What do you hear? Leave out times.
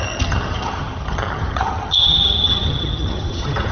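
Table tennis rallies: the ball clicking sharply off the paddles and the table in quick succession, over two points. Shoes squeak briefly on the sports floor, with heavier footfalls during the two busiest stretches.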